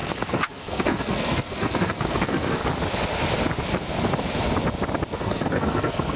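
Strong wind buffeting the microphone over the rush of surf breaking on the shore.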